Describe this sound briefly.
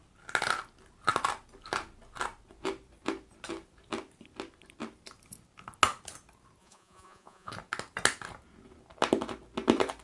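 A person chewing a hard, crunchy white chunk close to the mic.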